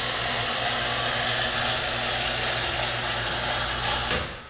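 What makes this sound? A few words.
table motor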